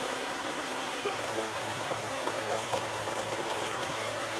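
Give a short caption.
Steady rushing of floodwater flowing across a street, with a low steady hum underneath.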